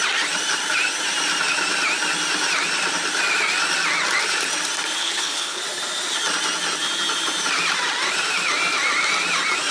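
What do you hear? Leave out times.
Festool CXS compact 12-volt cordless drill driver boring into wood with a 1-inch spade bit, the motor whining under load with its pitch wavering as the bit bites.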